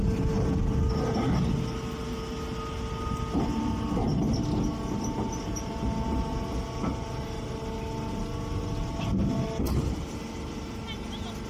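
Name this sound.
baler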